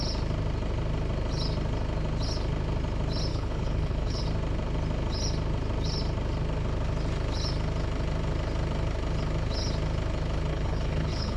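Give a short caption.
An engine or motor running steadily, with a constant low hum.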